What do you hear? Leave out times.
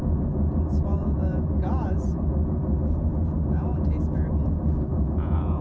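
Loud, steady low drone of a car cabin on the move: engine and road noise heard from inside the vehicle.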